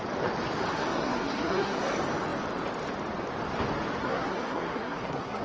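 A Shimano CI4 1000-size spinning reel ratcheting as line is worked against a heavy hooked fish, with faint clicks, over a steady rush of wind and water.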